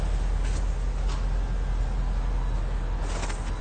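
A steady low rumble of vehicle noise, with a few brief scuffs about a second in and again near the end.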